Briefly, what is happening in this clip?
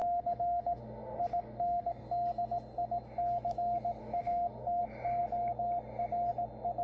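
Morse code from the W1AW code practice transmission on 80 meters, received on a Yaesu FTdx10 transceiver. It is heard as a single steady tone keyed on and off in dots and dashes.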